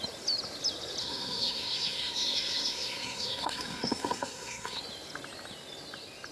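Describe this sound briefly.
Songbirds singing over one another, a dense run of high chirps and trills, with scattered sharp clicks.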